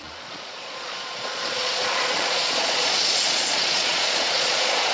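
Freight train of tank wagons rolling past close by: rail and wheel noise builds up over the first two seconds, then holds as a loud steady rush.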